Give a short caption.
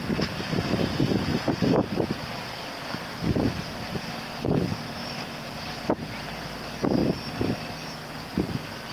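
Wind buffeting the microphone in repeated short gusts.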